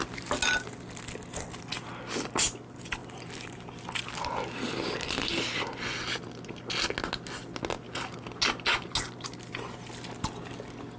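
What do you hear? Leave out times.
Close-up eating sounds of raw soy-marinated swimming crab: irregular sharp crunches as teeth bite into the crab shell and legs, mixed with wet chewing and sucking.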